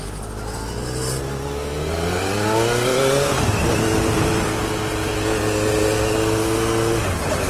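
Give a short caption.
Motorcycle engine pulling away.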